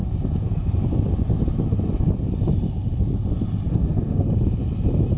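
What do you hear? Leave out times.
Diesel freight locomotives working hard to haul a heavy pulp train up a grade.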